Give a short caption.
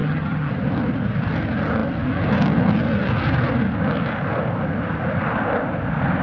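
Twin General Electric F110 turbofans of a Boeing F-15QA fighter jet passing overhead in a high-performance display: a loud, crackling jet rumble.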